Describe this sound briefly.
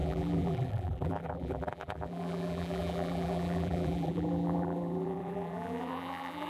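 2001 Porsche Boxster S's 3.2-litre flat-six through a custom exhaust with three Magnaflow mufflers, heard close to the tailpipe while driving. The exhaust note climbs in pitch as the car pulls and drops sharply at gear changes and lift-offs, again and again.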